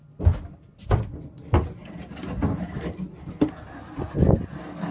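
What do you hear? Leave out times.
Footsteps and knocks of someone walking through a boat's cabin.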